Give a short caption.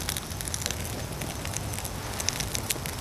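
Small fire crackling in a freshly lit tinder bundle made from a bird's nest, with scattered sharp pops at irregular times.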